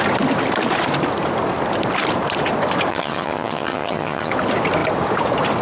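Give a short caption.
Lake water lapping and splashing.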